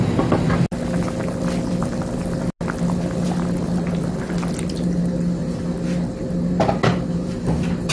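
Spicy sauce bubbling at the boil in a frying pan, with soft tofu slid in from a bowl and a few short knocks and splashes, over a steady low hum.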